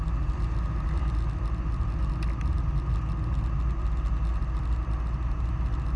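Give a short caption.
Steady, loud rumble of fast travel down an asphalt road, with wind buffeting the microphone.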